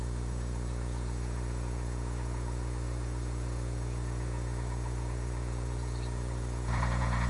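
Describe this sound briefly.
Steady electrical mains hum, a buzz with many even overtones over tape hiss, on the sound track of an old VHS tape.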